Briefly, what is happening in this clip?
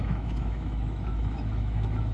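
Hitachi crawler excavator's diesel engine running steadily while it digs soil, with scattered clanks and knocks through the work.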